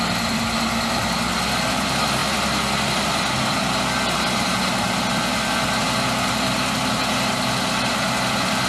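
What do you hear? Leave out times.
Cummins M11 10.8-litre inline-six turbo diesel of a Terex TA30 articulated haul truck running steadily while its hydraulic hoist raises the dump body, with a steady high whine over the engine.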